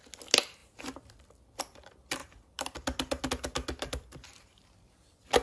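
Quick small clicks: a few single clicks, then a fast even run of about ten a second lasting a second and a half, and one more click near the end.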